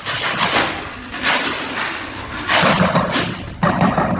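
Gloved hands and a small hand tool scraping and rubbing on large ceramic floor tiles and wet mortar while the tile joint is worked: a string of short, rough scrapes, loudest about three seconds in and again near the end.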